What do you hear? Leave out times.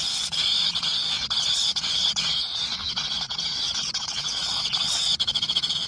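Loud, steady, high-pitched chirring chorus like crickets or cicadas, with faint low steady notes underneath.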